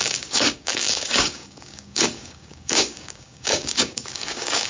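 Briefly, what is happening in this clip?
Hands squishing, poking and pressing a large blob of glossy slime, making sharp wet clicks and pops as trapped air is squeezed out.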